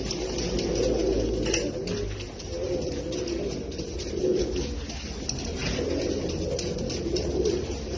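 Fancy pigeon bow-cooing in a courtship display: repeated low, rolling coos one after another.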